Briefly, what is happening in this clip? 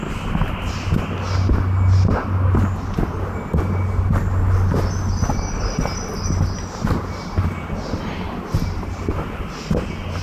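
Footsteps of a hiker walking at a steady pace on a dirt forest track strewn with leaf litter, faint and regular.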